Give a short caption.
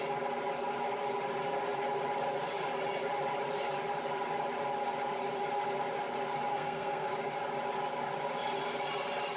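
Meat band saw running with a steady hum.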